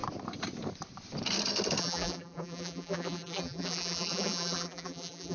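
Anchor chain being hauled in by hand over the yacht's bow fitting, the metal links rattling in two long pulls about two and a half seconds apart, with single clinks between them. Wind noise on the microphone underneath.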